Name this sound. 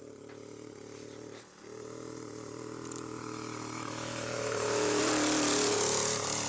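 dune buggy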